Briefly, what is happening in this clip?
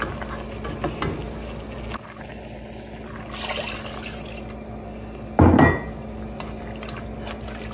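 A spoon stirring pieces of goat meat in a pot with light knocks.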